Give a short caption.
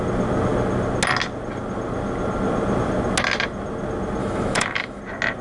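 Loose plastic Rubik's Cube pieces clicking against each other and the table as they are picked through and set down.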